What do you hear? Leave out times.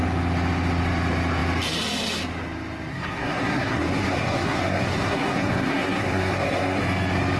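International DT466 inline-six turbo diesel running steadily to drive the Altec digger derrick's hydraulics, with whining tones that shift in pitch as the boom and auger controls are worked.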